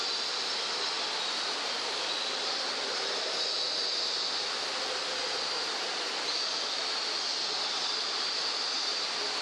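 Loud, steady rushing hiss of falling water from an indoor waterfall.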